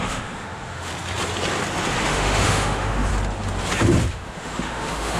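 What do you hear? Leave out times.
Boxes and crates being shoved and lifted around in the back of a delivery van, with scattered knocks and thuds.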